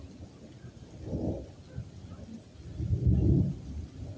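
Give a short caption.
Thunder.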